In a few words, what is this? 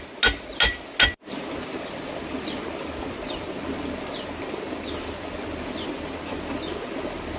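bamboo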